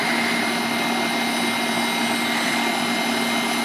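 Steady mechanical hum with one constant low tone and fainter high tones over a light noisy haze, unchanging throughout.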